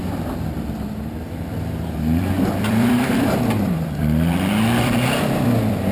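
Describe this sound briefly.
Toyota Land Cruiser 70-series 4x4's engine revving up and down repeatedly as it climbs a steep dirt bank off-road.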